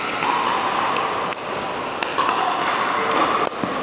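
Pickleball paddles striking a plastic ball during a rally on an indoor court: several sharp pops a second or so apart over the noise of a busy hall.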